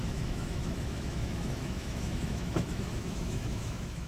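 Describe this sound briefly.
Steady engine and road rumble heard inside the cab of a Suzuki Multicab driving in the rain.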